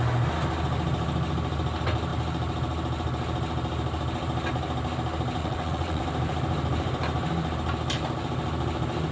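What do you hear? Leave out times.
Tyre-changer turntable motor running in two long spells.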